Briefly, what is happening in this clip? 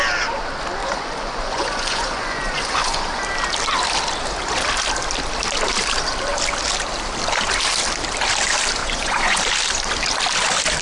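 Kayak paddle strokes splashing in the river, with waterfowl calling between them.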